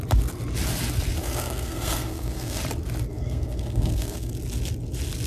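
Cardboard trading cards being handled and flipped through in the hands, with a sharp tap about half a second in, then faint sliding and rustling of card stock.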